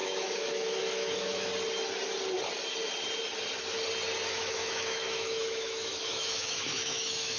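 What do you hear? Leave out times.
Hoover Elite Rewind bagless upright vacuum cleaner running steadily with its motor whine.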